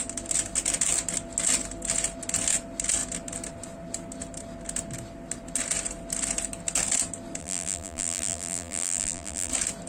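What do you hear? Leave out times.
Stickerless plastic 3x3 Rubik's cube being turned by hand: quick runs of clicking layer turns with short pauses between them.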